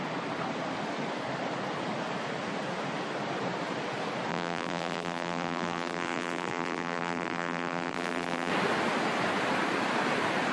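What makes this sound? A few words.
waterfall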